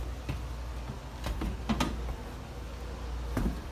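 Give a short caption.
Footsteps on a plywood subfloor: a handful of irregular knocks and taps.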